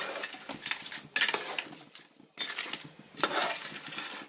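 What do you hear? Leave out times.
Long metal spoon stirring crab gravy in an aluminium pot, scraping and clinking against the pot in irregular strokes.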